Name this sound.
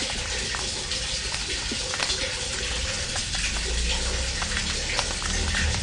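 noise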